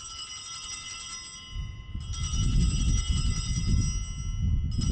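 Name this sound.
altar bell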